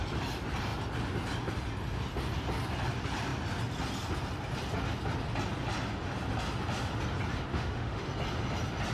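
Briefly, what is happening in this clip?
Loaded intermodal freight wagons carrying semi-trailers rolling steadily past, a continuous low rumble with the rhythmic clickety-clack of wheels over rail joints.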